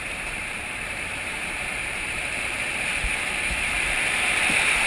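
River rapids rushing, an even noise that grows steadily louder as the raft nears the whitewater.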